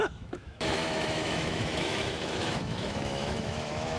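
Go-kart's small gasoline engine running loud and steady, cutting in abruptly about a second in, with a short burst of voice just before.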